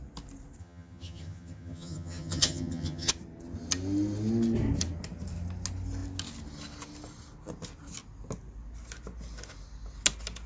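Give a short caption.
Scattered small plastic clicks and taps as hands handle a speedometer circuit board and slide flat ribbon cables into their connectors.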